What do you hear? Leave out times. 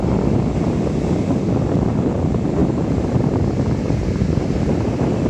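Ocean surf breaking and washing up a sandy beach, mixed with heavy wind buffeting the microphone.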